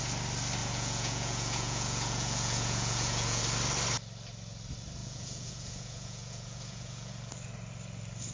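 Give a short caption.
Small engine of a two-wheel motor unit running steadily under load as it drives a HeuMax hay pusher through cut hay on a steep slope.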